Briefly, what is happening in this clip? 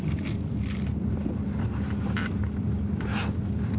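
Moving train heard from inside the carriage: a steady low rumble with a steady hum, and scattered short clicks and rattles.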